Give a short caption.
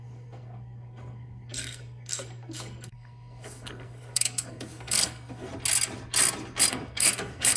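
Hand ratchet wrench clicking as a bolt on a front coilover is turned.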